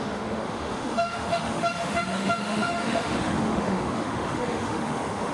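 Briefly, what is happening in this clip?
A horn sounding.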